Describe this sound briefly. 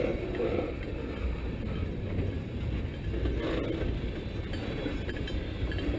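Railroad tank cars rolling slowly past on the rails: a steady low rumble with intermittent metallic clinks and clanks from the wheels and trucks.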